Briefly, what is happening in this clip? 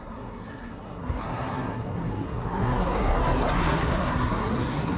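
A pickup truck driving past.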